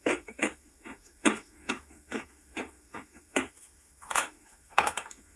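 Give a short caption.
White chalk being bitten and chewed close to the microphone.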